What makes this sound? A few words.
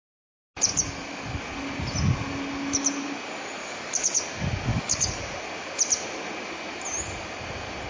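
bird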